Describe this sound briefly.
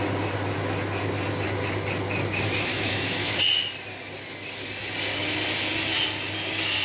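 Metal lathe running steadily as it turns a large steel shaft down to bearing size, with a constant low hum. Stretches of cutting noise come and go as the tool passes over the steel.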